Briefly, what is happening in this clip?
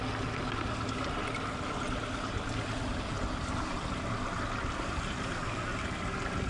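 Bass boat outboard motor running steadily at idle, a constant low hum, over wind and lapping water, with a few light knocks.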